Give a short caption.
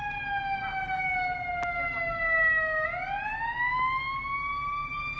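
Emergency vehicle siren wailing.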